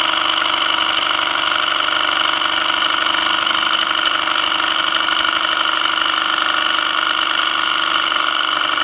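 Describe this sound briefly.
Small toy steam engine with a brass boiler running fast and steadily under steam, its single cylinder and flywheel giving a continuous, even running sound with no change in speed.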